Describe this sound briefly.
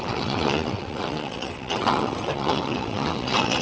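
Heavy earthmoving machinery at work.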